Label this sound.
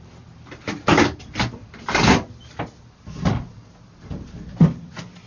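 knocks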